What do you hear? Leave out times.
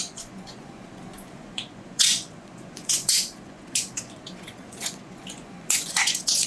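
A small battery's wrapping being poked and torn open with a pen: the packaging rustles and rips in short bursts, with several clusters of quick crinkles.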